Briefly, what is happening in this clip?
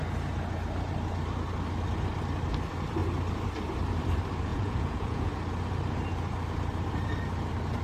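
Forklift engines running steadily with a low, even drone while two forklifts hold a heavy bus axle assembly aloft.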